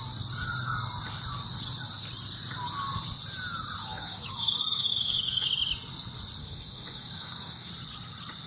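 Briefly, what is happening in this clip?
Steady high-pitched insect chorus running without a break.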